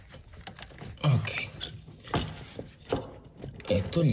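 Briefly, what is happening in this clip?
Hands working rubber hoses, clips and plastic connectors around a car's throttle body: scattered small clicks, knocks and rustles, with a few short muttered or grunted sounds from the mechanic.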